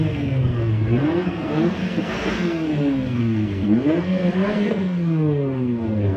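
Car engines with loud aftermarket exhausts being revved again and again, the engine note climbing sharply and falling back about five or six times.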